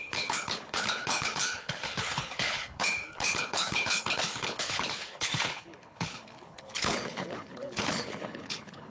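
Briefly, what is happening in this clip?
Rapid gunfire in a cowboy action shooting shoot-off, with steel plate targets clanging and ringing as they are hit.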